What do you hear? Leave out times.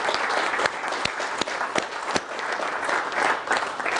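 Audience applauding.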